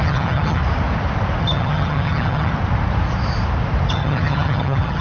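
A few short, sharp, high animal squeaks, spaced a second or two apart, over a steady low rumble.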